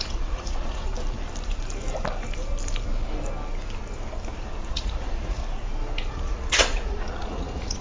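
Wet eating sounds. Fingers mash and mix soft, sticky boiled rice with egg and mashed potato, with chewing and lip smacks. They come as a series of small wet clicks, with one sharper click about six and a half seconds in.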